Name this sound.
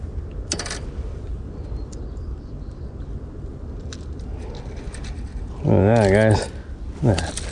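voice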